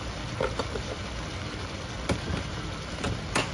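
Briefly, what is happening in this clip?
Raw chicken breast pieces frying in oil in a pan, a steady sizzle with a low rumble under it, broken by a few sharp clicks.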